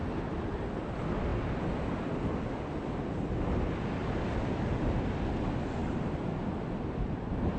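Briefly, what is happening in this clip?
Ocean surf breaking and washing over shallow water, with wind buffeting the microphone in a steady low rumble.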